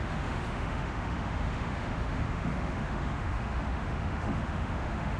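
Steady roar of road traffic, with wind buffeting the microphone in a rough, flickering low rumble.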